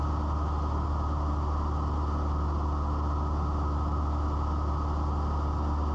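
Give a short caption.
Cessna 172's single piston engine and propeller droning steadily in flight, heard from inside the cabin.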